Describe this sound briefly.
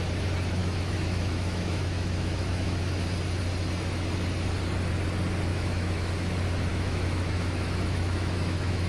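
Cargo ship's engine-room machinery running: a loud, steady drone with a constant deep hum under an even wash of machine noise.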